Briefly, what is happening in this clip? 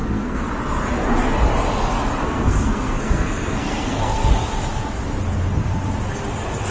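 Cars passing on a city street.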